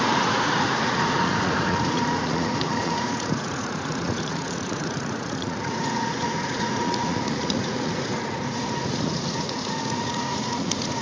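Street traffic noise: a car driving past at the start, then a steady hiss of traffic and outdoor air, with a faint high whine that comes and goes.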